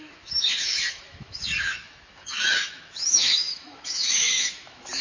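Infant long-tailed macaque screaming in distress, a string of shrill cries about one a second. The crying of a young monkey being refused milk by its mother.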